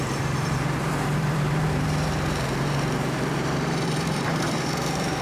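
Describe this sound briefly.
Doosan Solar 130W-V wheeled excavator's diesel engine running steadily under working load while its bucket digs and dumps sand.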